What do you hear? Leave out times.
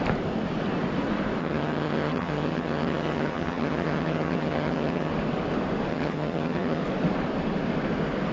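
A steady rushing noise that holds an even level throughout, with a few faint ticks over it.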